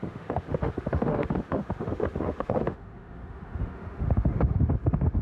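Wind buffeting the microphone in loud, irregular gusts and crackles, with a sudden change in tone about two and a half seconds in.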